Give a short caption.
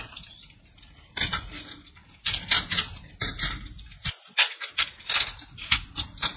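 A paper candy wrapper crinkling and crackling as gloved fingers twist and peel it off a soft caramel cube. The crackles come in irregular runs with a few short pauses.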